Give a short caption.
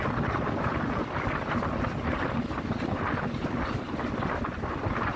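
A train running behind a Class 33 diesel locomotive, with its Sulzer eight-cylinder engine, heard from an open window just behind it. The locomotive's steady drone and running noise are largely covered by gusting wind buffeting the microphone.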